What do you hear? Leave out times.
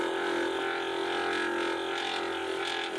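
Lapidary flat-lap machine running with a steady motor hum, a stone held flat and pressed against its wet spinning grinding disc.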